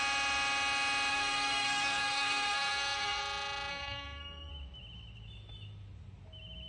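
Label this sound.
train horn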